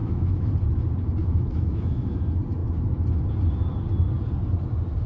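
Steady low rumble of a car travelling at road speed, heard from inside the cabin.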